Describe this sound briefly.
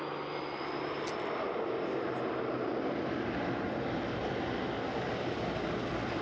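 Transall C-160 transport aircraft's two Rolls-Royce Tyne turboprop engines as it touches down and rolls along the runway. A steady high turbine whine sits over a dense propeller drone.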